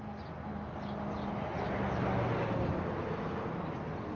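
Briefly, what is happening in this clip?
A road vehicle passing on the street.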